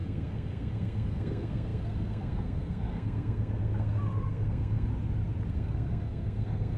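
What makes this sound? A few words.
outdoor ambience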